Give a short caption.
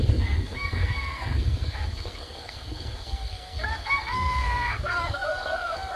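A rooster crowing.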